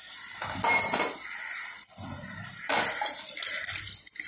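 Kitchenware clinking, with a sharp clank about a second in. Then boiled amaranthus leaves and their cooking water are poured from a pot into a perforated stainless steel colander over a glass bowl: the water splashes through, and the pot clatters against the colander about three seconds in.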